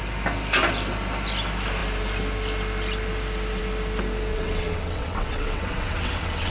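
Hitachi 120 excavator's diesel engine running steadily under digging load as the bucket scoops mud from a ditch, with a steady whine through the middle and a few knocks about half a second in.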